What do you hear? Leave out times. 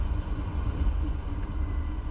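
Motorcycle running on the road: steady engine and road noise with a heavy low rumble.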